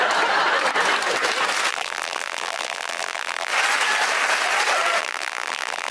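Studio audience applauding, a dense, steady clatter of many hands clapping.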